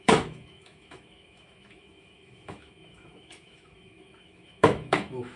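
Part-filled plastic water bottle flipped and landing on a tiled floor: one sharp knock about a third of a second in, then near the end another sharp knock followed closely by a second, smaller one.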